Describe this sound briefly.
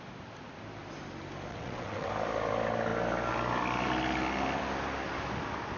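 Blue Angels F/A-18 Super Hornet jets passing in formation.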